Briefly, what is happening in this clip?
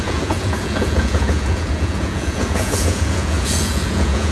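Freight train of tank cars, boxcars and covered hoppers rolling past: a steady low rumble from the wheels on the rails, with sharp clacks and brief high squeals at irregular moments.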